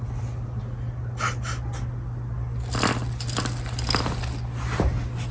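Kittens at play: scattered scratches, rustles and light taps, clustered in the middle, over a steady low hum.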